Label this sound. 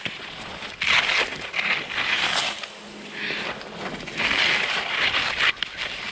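skis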